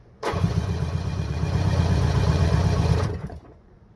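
A 1975 Mercury 850 outboard is cranked on its electric starter for about three seconds during a compression test, with a gauge screwed into one cylinder. The cranking starts suddenly about half a second in and stops abruptly; the cylinder reads a strong 175 PSI.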